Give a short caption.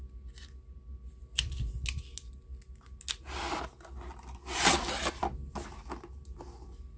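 Hands opening a cardboard cake box: card flaps tearing and scraping, packaging crinkling, and scattered taps and clicks as the box and cake cases are handled.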